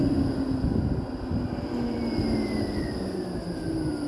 Sound effects > Vehicles
11tram tostophervanta
A tram is slowing down to a stop. Recorded on a Samsung phone in Hervanta, Finland
travel, public-transport, tram